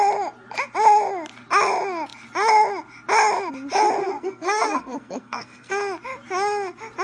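Three-month-old baby cooing and babbling: a string of short, high-pitched vocal sounds, each rising and falling in pitch, about one to two a second.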